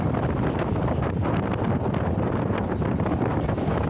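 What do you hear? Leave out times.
Steady, loud wind rushing and buffeting over a phone's microphone as it is carried along in a moving vehicle, with low road rumble underneath.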